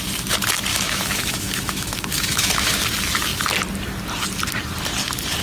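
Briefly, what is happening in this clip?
Lumps of damp red dirt cracking and crumbling in the hands, with many small crackles, and crumbs dropping into a clay pot of water.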